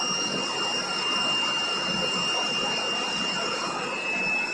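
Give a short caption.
A 10 HP electric-motor-driven, oil-lubricated rotary screw air compressor running on load, building pressure: a steady mechanical noise with a thin high whine over it.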